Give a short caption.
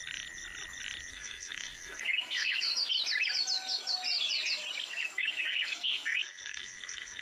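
Night chorus of insects and frogs: a steady, rapidly pulsing high trill throughout.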